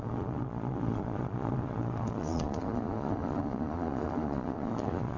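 Steady road and engine drone of a car driving at speed, heard from inside the cabin, with a strong low hum.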